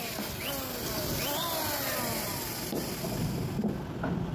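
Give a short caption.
Electric hand planer with freshly sharpened blades, its motor whine rising as it spins up and falling as it runs down, several times over.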